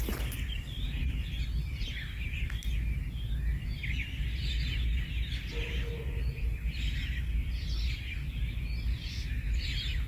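Small birds chirping and twittering outdoors, many short overlapping calls, over a steady low background rumble.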